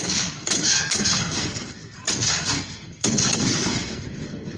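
A line of Civil War muzzle-loading field cannons firing blank powder charges in turn: about five sharp booms within a few seconds, each trailing off in a low rumble.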